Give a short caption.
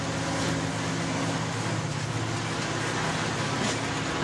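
Diesel locomotive's engine running with a steady low drone as it draws slowly up to the platform and stands.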